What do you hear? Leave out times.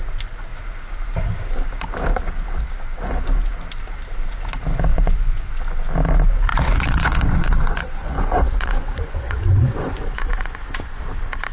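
Underwater sound of a free-diving spearfisher swimming, picked up through an underwater camera.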